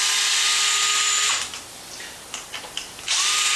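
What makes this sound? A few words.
cordless screwdriver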